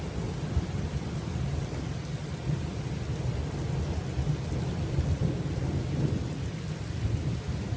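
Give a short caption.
Thunderstorm: steady rain hissing.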